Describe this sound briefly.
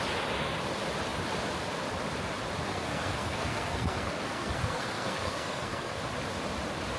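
Small waves breaking and washing over a rocky shore shelf, a steady hiss of surf.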